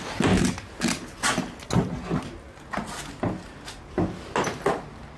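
Footsteps and knocks on bare wooden floorboards, about two a second, as people step over clutter in an empty room.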